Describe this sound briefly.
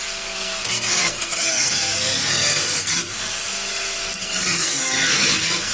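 Angle grinder cutting through the car's painted steel rear bulkhead panel, in repeated loud stretches of cutting with the motor's pitch dipping and recovering between them.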